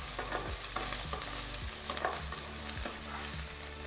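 Fried idli cubes with onion, capsicum and coriander sizzling in a non-stick kadai while a wooden spatula stirs and scrapes the pan in quick, regular strokes, about three a second, over a steady frying hiss.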